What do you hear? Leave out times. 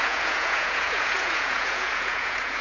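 Audience applauding: a steady patter of clapping that slowly fades.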